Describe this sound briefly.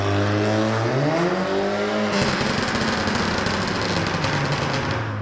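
Modified car engine pulling under acceleration while driving.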